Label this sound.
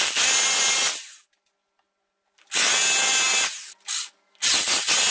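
power drill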